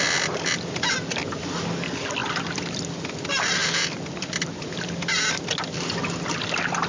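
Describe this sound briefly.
Double-bladed kayak paddle strokes on calm water: the blades dip and splash on alternating sides, with water dripping off them between strokes. A steady low hum runs underneath.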